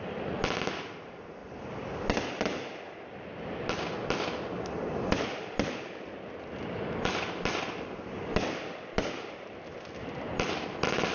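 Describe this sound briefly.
500-gram firework cake (Winda B2 Bomber, 36 shots) firing.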